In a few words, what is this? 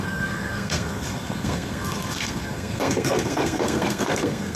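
spray bottle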